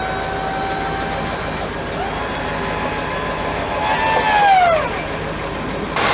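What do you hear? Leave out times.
1970 Cadillac De Ville's power convertible-top motor whining as the top moves.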